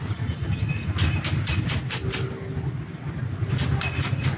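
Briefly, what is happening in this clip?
Outdoor location sound.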